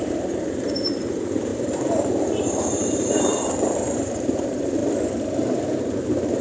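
Motorcycle underway at low speed: steady wind and road noise on the handlebar microphone, mixed with the bike's engine running.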